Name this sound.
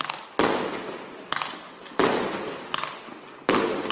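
fireworks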